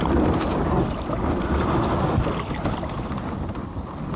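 Fast stream current rushing around a small boat, with wind buffeting the microphone.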